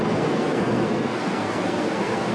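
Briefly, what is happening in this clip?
A steady, loud drone with several held low tones, unbroken throughout.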